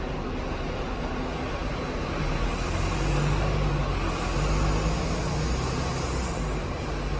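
Hong Kong double-decker tram with VVVF traction running on its street track: a steady rumble of wheels on rail with a low hum, growing louder about two seconds in.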